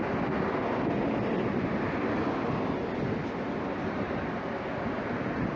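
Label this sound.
wind noise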